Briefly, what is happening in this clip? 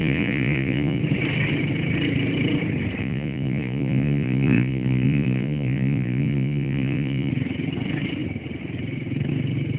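Dirt bike engine running under way over a rough dirt track, with wind on the microphone.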